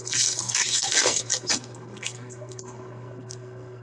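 Trading cards being handled: a run of rustling and scraping as a card is laid down and the next one slid off the stack, settling into a few faint light ticks after about two seconds.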